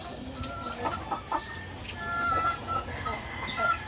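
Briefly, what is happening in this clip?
A flock of chickens clucking as they feed.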